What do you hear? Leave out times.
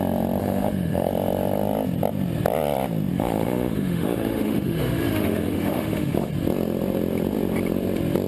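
Four-stroke Yamaha dirt bike engine running under way on a gravel trail, its pitch rising and falling with throttle and gear changes.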